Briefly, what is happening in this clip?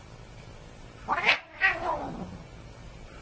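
Cat meowing and yowling in a run of drawn-out calls that fall in pitch.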